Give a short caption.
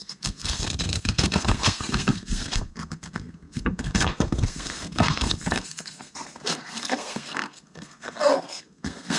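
Cardboard packaging, bubble wrap and paper leaflets handled by hand: rustling and crinkling with knocks, in irregular bursts with short pauses.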